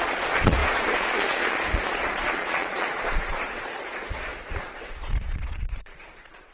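Audience applauding, the clapping thinning out and stopping near the end, with a few low thumps along the way.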